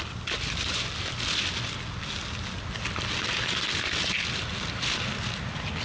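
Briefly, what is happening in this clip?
Plastic bags and cellophane-wrapped gift packaging crinkling and rustling as hands rummage through them, in irregular bursts with short pauses between.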